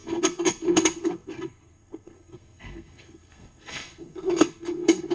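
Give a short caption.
Three bursts of rapid metallic clicking and rattling from the bolt-cutter press rig being worked to force the large bolt cutters' jaws onto a hardened padlock shackle.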